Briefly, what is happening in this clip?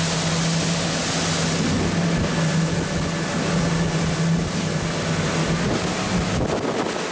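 Twin Mercury outboard motors running at speed with a steady drone, over the rush of the wake and wind on the microphone.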